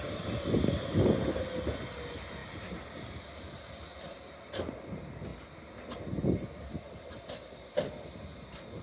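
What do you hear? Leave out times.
Electric light-rail tram passing close by, with its wheels running on the rails and a steady high electric whine that slowly fades.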